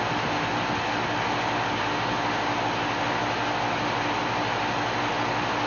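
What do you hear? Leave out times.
2001 Carrier 5-ton central air conditioner running steadily: a constant hum from the unit with its fan's rushing noise, unchanging throughout.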